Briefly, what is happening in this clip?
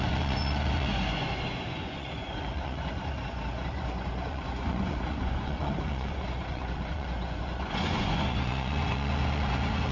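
Mack RD roll-off truck's diesel engine idling.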